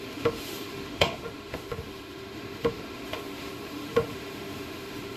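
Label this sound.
tongs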